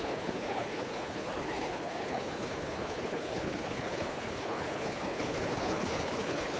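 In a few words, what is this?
ocean surf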